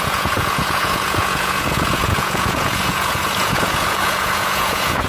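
Single-cylinder engine of a Bajaj auto-rickshaw running at road speed close alongside, mixed with a motorcycle engine: a steady drone with a fast, uneven putter.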